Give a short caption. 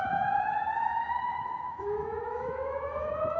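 Fire alarm voice-evacuation speakers sounding the slow whoop evacuation tone.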